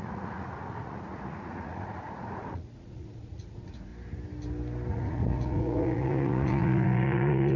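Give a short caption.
The engine and tyre noise of a passing vehicle fades away.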